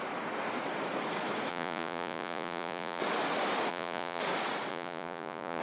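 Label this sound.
ocean surf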